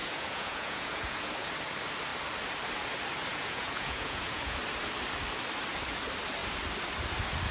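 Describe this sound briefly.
Steady rushing of water from a partly frozen waterfall.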